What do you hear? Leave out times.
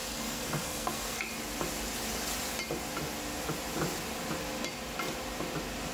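Mushrooms and oyster sauce sizzling in a stainless steel pan while a wooden spatula stirs them, with frequent light scrapes and knocks of the spatula against the pan.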